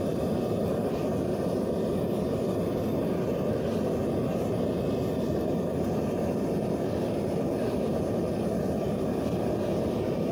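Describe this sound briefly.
Propane burner firing a homemade bucket foundry furnace: a loud, steady rushing roar of gas flame.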